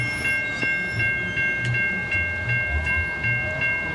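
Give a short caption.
Railroad grade-crossing warning bell ringing in quick, evenly repeated dings at a steady high pitch.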